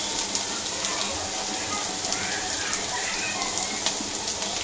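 Sabudana vadas shallow-frying in hot oil in a flat frying pan: a steady low sizzle with scattered small crackles.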